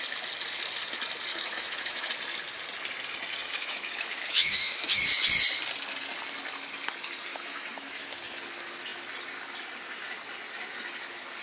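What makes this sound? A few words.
running water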